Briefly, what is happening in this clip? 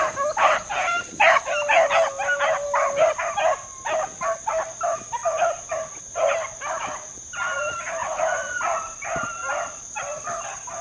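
A pack of hunting hounds baying on a track, many dogs' voices overlapping in quick short barks and drawn-out bawls.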